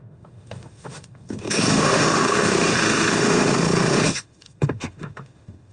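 A power tool runs loud for about two and a half seconds, starting a little over a second in and stopping abruptly. Light clicks and knocks of parts being handled come before and after it.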